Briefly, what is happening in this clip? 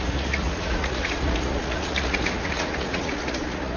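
Wind rushing over the microphone of a moving bicycle, a steady deep rumble, with town car traffic around it.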